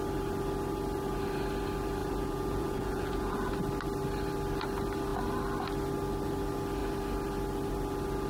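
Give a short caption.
Steady electrical hum of running lab equipment, holding several fixed tones, with about a dozen small sharp clicks scattered irregularly through it.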